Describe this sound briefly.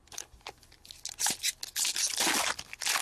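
Hockey trading cards and their packaging being handled by hand: a few soft clicks.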